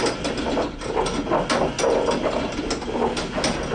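Motor-driven rotating-arm device clicking and rattling unevenly as its drive turns the arm around its vertical shaft, with the drive being turned down from about 60 RPM toward 30.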